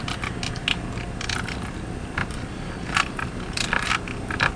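Computer keyboard typing: quick, irregular key clicks over a steady low background hum.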